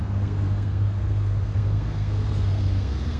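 Small fishing boat's motor running steadily, a low hum whose pitch drops slightly about three seconds in.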